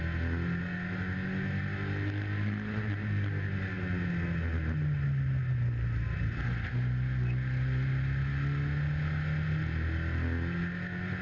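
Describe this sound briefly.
A 2-litre saloon stockcar's engine at race pace, heard from inside the cabin.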